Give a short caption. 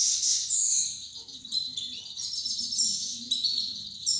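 Caged songbird singing.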